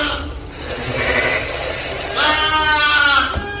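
Hungry lambs bleating for their milk feed: one long bleat at the start and another about two and a half seconds in.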